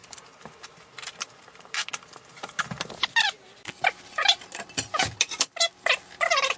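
Sped-up time-lapse audio of floor tiling: a rapid jumble of clicks and knocks from tiles and tools, with high, squeaky pitched-up voices from about halfway through.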